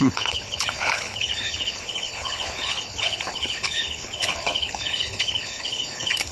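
Insects chirping steadily in short, repeated pulses at one high pitch, with a few sharp clicks in the first second.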